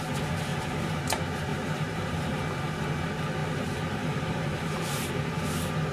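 A steady mechanical hum, with a paper towel rustling and rubbing across a wooden cutting board as it is wiped down. There is a single click about a second in and two short swishes of the towel near the end.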